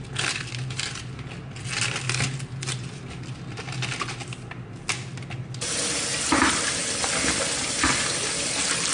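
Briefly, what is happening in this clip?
Kitchen tap running into a plastic colander as lettuce is rinsed by hand.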